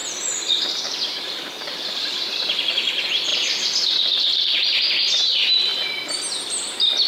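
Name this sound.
songbird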